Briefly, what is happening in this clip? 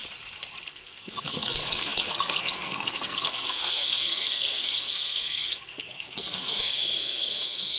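Underwater bubbling and hissing.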